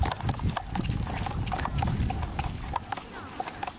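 Irish cob (tinker) trotting in harness, its hoofbeats mixed with the clatter of the marathon carriage and harness: a quick, irregular run of sharp clicks that grows fainter near the end.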